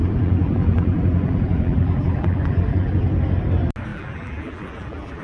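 A car engine idling with a steady low rumble, cut off abruptly about three and a half seconds in, then quieter outdoor background noise.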